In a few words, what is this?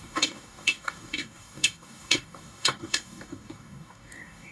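clicks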